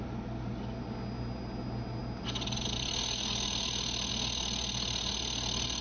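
Embraco VEGT variable-speed refrigerator compressor, driven by its VCC3 inverter on plain 120 V through a home-made start circuit, starting up about two seconds in. It spins up over about a second and then runs steadily with a high-pitched whine over a low hum, which shows that the circuit makes the inverter start the compressor.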